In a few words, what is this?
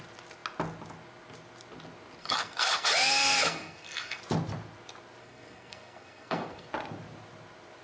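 cordless screwdriver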